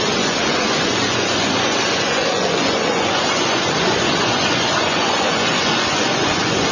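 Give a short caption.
High-pressure washer jet spraying water against the tarpaulin curtain side of a truck trailer: a steady hiss and spatter of water with no breaks.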